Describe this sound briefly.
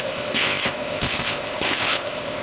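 Stick (arc) welding on steel: the arc crackles and pops irregularly, over a steady hum.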